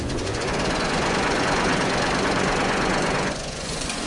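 Film projector running with a fast, steady mechanical clatter as a new reel starts, easing off about three and a half seconds in.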